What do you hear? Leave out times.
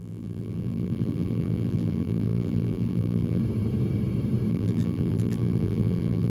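A few scattered metal knocks while pieces are worked in the open crucible.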